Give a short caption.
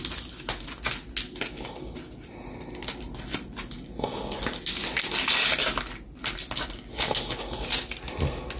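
Paper sticker packets being torn open and their contents handled.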